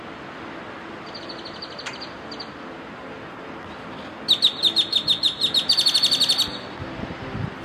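A bird calling in quick, high repeated chirps, about eight a second: a short faint run about one and a half seconds in, then a louder run of about two seconds near the middle. Under it runs a steady rush of gentle surf.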